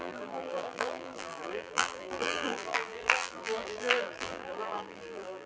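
People talking in the background, with about five sharp smacks scattered through.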